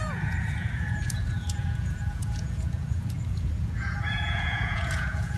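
A rooster crowing twice, about four seconds apart, each crow rising and falling quickly and then held on one note, over a steady low rumble.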